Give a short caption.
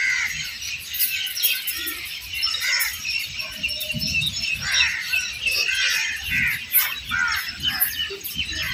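Many birds chirping and calling at once, with low gusts of wind rumbling on the microphone.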